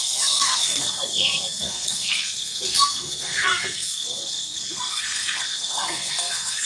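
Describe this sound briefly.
A steady, high-pitched insect chorus.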